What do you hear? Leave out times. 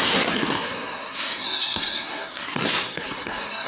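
Happy Family 'In Sight' multi-shot firework cake firing.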